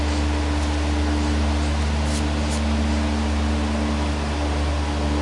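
Steady low hum and hiss of room tone, with two faint light clicks about two and a half seconds in.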